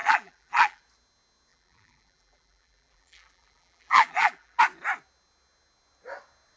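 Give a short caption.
German Shepherd puppy barking in quick volleys of short, high barks.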